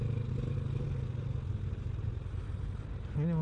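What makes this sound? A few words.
motorcycle engine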